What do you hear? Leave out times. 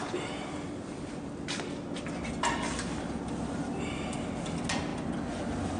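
Scattered clicks and light knocks of leather pieces being handled and set under the presser foot of a Cowboy CB4500 leather sewing machine, over a steady low hum.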